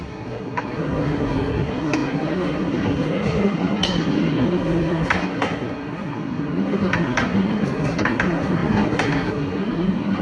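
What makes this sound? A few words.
bearing driver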